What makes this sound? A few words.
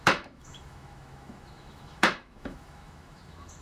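mallet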